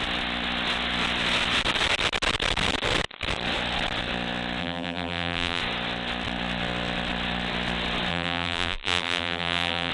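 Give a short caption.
FPV quadcopter's brushless motors whirring steadily, heard through the analog video link.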